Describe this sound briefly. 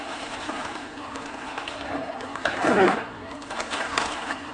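Cling film crinkling and rustling faintly as it is stretched and pressed over a bowl.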